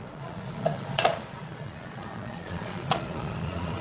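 An egg knocked against the rim of a ceramic bowl to crack it open: a few sharp taps, the loudest about a second in and another about three seconds in, over a low steady hum.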